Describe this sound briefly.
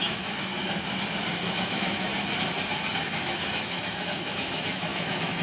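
Darjeeling Himalayan Railway narrow-gauge steam locomotive and its coaches passing: a steady hiss of steam with the rolling of the train on the rails.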